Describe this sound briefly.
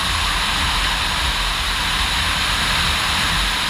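A 2017 Chevy Bolt EV driven hard on an autocross course: heavy wind buffeting on an outside-mounted microphone and tyre roar.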